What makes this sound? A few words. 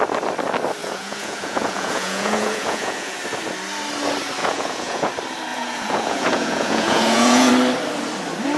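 road traffic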